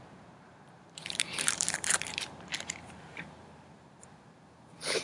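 Clear plastic sleeve crinkling as it is handled, a cluster of crackles starting about a second in and lasting a second or so, then a short sniff near the end from a runny nose.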